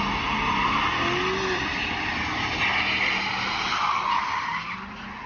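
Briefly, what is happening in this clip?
Car tires screeching in a long continuous skid, with the engine running underneath: a car spinning its wheels.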